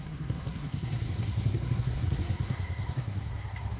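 A motorcycle engine running in the background, not the half-assembled engine being worked on. Its low, fast-pulsing note grows louder toward the middle and eases off near the end.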